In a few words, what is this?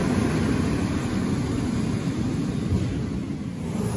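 garbage truck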